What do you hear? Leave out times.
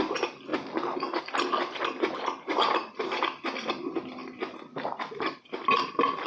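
Close-miked eating of saucy braised chicken: wet chewing and lip smacking.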